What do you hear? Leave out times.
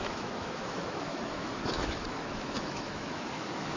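Fast, murky mountain river rushing over rocks in a steady wash of noise, running high with runoff.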